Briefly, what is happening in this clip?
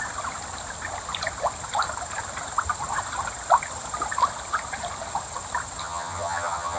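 Evening chorus of crickets: a steady high-pitched trill, with a dense scatter of short clicks and ticks beneath it and an occasional faint high chirp.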